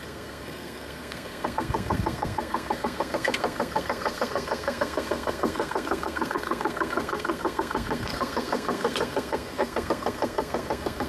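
BMW E36 A/C compressor's magnetic clutch clicking in a fast, even train of about six clicks a second while the INPA diagnostic test drives it, with the engine not running. The clicking starts about one and a half seconds in and stops abruptly about ten seconds later.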